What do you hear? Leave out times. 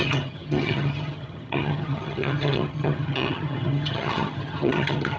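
Spoon stirring goat trotters in oil in a cooking pot, with irregular clicks and knocks against the pot over a steady low hum.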